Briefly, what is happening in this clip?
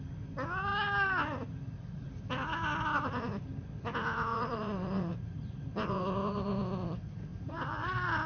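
Domestic cats mating, with a cat caterwauling again and again.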